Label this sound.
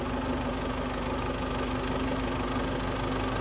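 tractor engine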